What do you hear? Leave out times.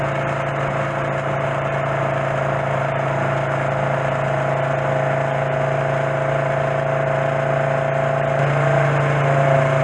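1928 Norton motorcycle's J.A.P. engine running steadily at cruising speed, heard with wind and road noise from the rider's helmet.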